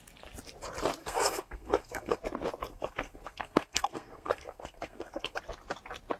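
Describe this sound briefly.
Close-miked biting and chewing of a crispy breaded fried chicken cutlet coated in chili sauce: dense, rapid crunching of the crust in repeated bouts.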